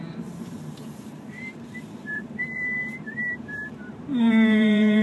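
A person whistling a few short notes of a tune over the low drone of the van's engine and road noise inside the cabin. About four seconds in, a loud held note is sung or hummed.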